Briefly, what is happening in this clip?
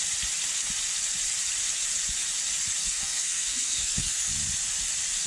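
Monkfish fillets sizzling as they sear in a hot frying pan.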